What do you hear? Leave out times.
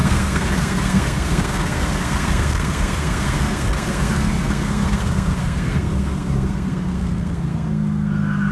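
Chevrolet Camaro SS 1LE's V8 engine at full throttle, heard from inside the cabin.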